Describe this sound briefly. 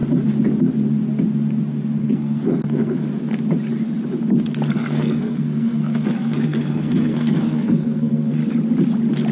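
Boat motor running steadily, a low even hum.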